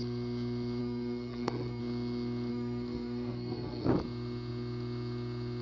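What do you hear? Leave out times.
A failing hard drive.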